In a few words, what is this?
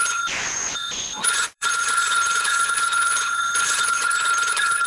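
telephone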